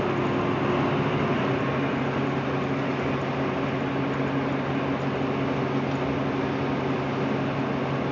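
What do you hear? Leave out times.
Cummins ISM 280 diesel engine of an MCI D4500CL coach cruising at highway speed, heard from inside the passenger cabin: a steady low drone over tyre and road noise.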